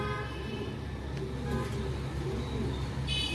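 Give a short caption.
Lahore fancy pigeons cooing repeatedly, over a steady low hum with several short high-pitched tones in the first part.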